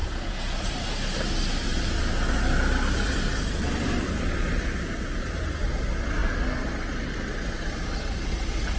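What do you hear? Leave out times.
Road traffic.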